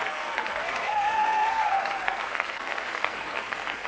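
Studio audience applauding, a steady dense clatter of many hands.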